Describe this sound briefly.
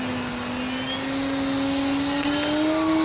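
Distant electric motor and propeller of a Carbon-Z Yak 54 3X radio-controlled airplane.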